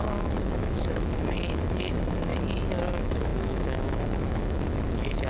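Loud, steady rumble of a fast passenger boat under way: engine drone mixed with the rush of churning wake water, with faint voices in the background.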